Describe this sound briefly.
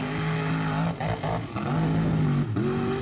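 High-horsepower mud bog truck engine revving hard under throttle, its pitch swinging up and down.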